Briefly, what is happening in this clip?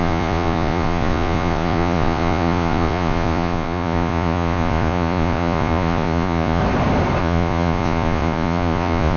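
Steady cabin noise inside a Boeing 777-300ER: an even rush of air and engine sound, heaviest in the low end, with a faint steady high whine.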